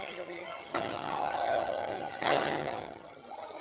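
A wrestler slammed onto the ring mat: a sharp knock about a second in, then a heavy crash about two and a half seconds in, the loudest sound here. Crowd voices shout and chatter in a large hall throughout.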